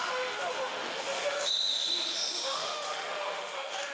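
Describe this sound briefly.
Basketball being dribbled and bounced on a gym floor during live play, with sneakers squeaking and players calling out, all echoing in a large hall.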